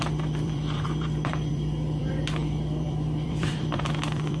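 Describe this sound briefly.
A hand dredging a tilapia fillet in a plate of all-purpose flour: faint handling with scattered light clicks and taps against the plate.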